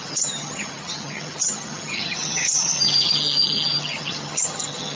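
Birds chirping: a short, sharp, high chirp repeating about once a second, with a rapid trill near the middle, over a low steady hum.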